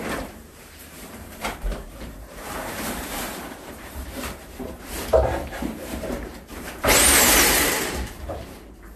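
Handling of a long wooden molding strip on tarp-covered cabinet tops: scattered wooden knocks and clatters with rustling. A loud hissing rush about six and a half seconds in lasts about a second and fades.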